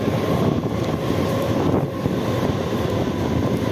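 Mumbai suburban EMU local train running at speed, its running noise heard from the side of the coach under heavy wind buffeting on the microphone, with a faint steady whine.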